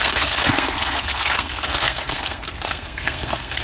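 Small plastic bags of diamond-painting drills crinkling as they are handled. The crackling is a little louder in the first second or so, then softer.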